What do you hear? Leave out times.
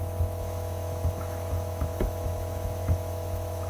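Steady electrical hum with several constant tones underneath, and a few faint ticks scattered through it.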